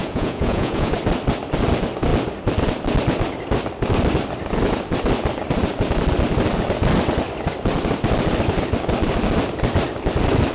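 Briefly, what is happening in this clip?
Aerial fireworks going off in a dense barrage of loud bangs and crackles in quick succession.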